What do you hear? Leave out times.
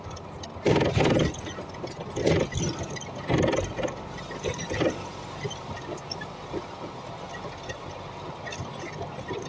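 Volvo hybrid city bus driving, heard from the driver's cab: steady running noise with irregular knocks and rattles.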